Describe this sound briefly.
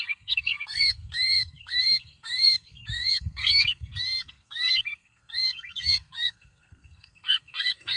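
Sooty-headed bulbul screaming in distress while held in the hand.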